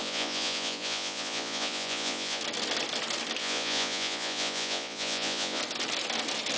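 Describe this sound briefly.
Hail and heavy rain pelting a paved driveway and a parked car: a dense, steady clatter of hailstones.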